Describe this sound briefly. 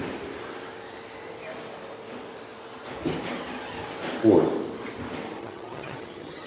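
2WD electric short-course RC trucks with 13.5-turn brushless motors running around an indoor track: a faint, steady whir of motors and tyres under the hall's ambience, with a constant low hum.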